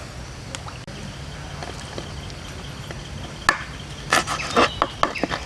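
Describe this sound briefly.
Kitchen knife cutting raw shrimp on a wooden cutting board.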